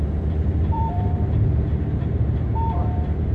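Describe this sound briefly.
Hino QPG-KV290Q1 city bus idling at a stop with its door open.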